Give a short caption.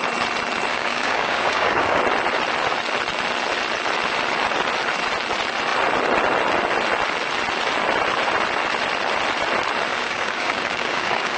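Steady wind rush on the onboard camera's microphone, with the thin, constant whine of the Ranger 2000 FPV plane's electric motor and propeller in flight.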